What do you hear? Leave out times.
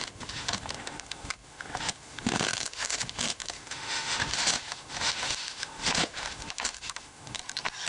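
Close handling noise on rocky ground: irregular scraping, clicking and crunching of stones and dirt right at the microphone as the camera is propped up with a rock.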